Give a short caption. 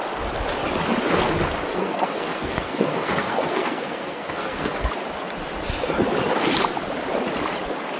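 River current flowing steadily.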